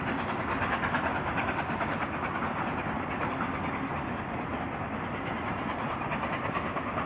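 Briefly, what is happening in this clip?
Railway train running: steady, dense locomotive and rolling noise.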